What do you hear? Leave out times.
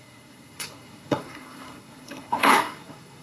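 A vintage Magnevox console stereo being switched on. The knob clicks, and the record changer gives a string of mechanical clicks and clunks.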